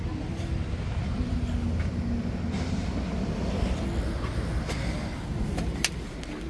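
Steady low vehicle rumble, with a couple of sharp clicks past the middle.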